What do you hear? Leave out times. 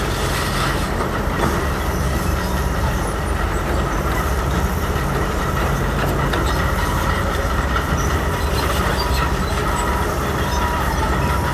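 Heavy diesel engines of hydraulic excavators (a Zoomlion ZE210E and a Komatsu PC210) running under load while digging and loading dump trucks: a constant low drone.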